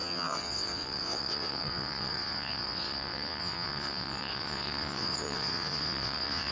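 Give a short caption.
Young puppies whimpering.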